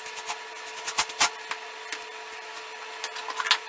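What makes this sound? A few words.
drill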